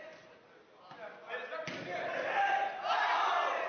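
Players calling and shouting to each other during an indoor soccer game, loudest in the second half. About two seconds in there is one sharp impact, a ball being struck.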